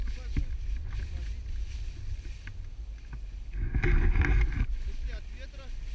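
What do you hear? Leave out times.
Snowboard sliding through powder snow, with wind rumbling on the helmet-pole camera microphone.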